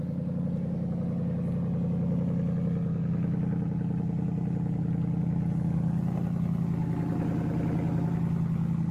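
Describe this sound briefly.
2013 Ford F-150's Coyote 5.0 V8 idling steadily through a true dual exhaust, heard from outside the truck.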